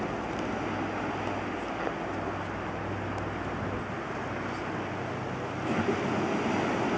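Steady wind noise on the microphone mixed with surf washing on the shore, over a low steady hum, growing a little louder near the end.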